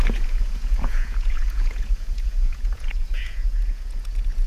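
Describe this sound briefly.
Sea water splashing and sloshing against a camera held at the surface.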